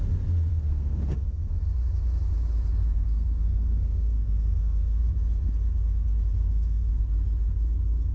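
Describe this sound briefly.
1965 Corvette L79 327 V8 running, heard from inside the cabin with a loud, deep, steady sound.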